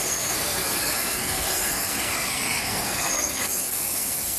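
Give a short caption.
Steady hiss and running noise of a plastic thermoforming machine.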